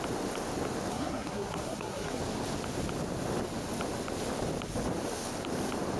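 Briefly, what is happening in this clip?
Wind buffeting the microphone aboard a boat on the river, a steady loud rush with a low rumble underneath and many small clicks.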